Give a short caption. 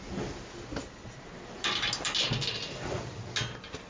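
Footsteps climbing narrow stone stairs: soft, uneven steps and scuffs.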